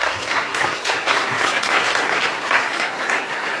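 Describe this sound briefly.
Audience applauding, many hands clapping at once.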